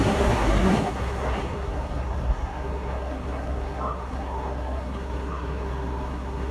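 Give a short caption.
Japanese level-crossing warning bell ringing steadily.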